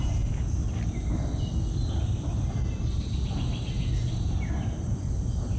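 A steady, high-pitched drone of insects, over a continuous low rumble.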